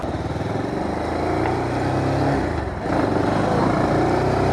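Bajaj Pulsar 220F's single-cylinder engine accelerating away from a standstill, rising in pitch, with a short break about three seconds in at a gear change, then pulling on.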